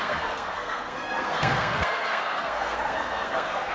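A crowd of people laughing steadily, many voices blended together.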